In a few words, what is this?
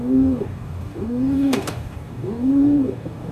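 pigeon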